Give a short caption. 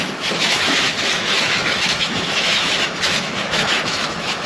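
Tissue paper rustling and scrunching in the hands as it rubs a baitcasting reel's spool clean, degreasing it; a run of short, scratchy rustles.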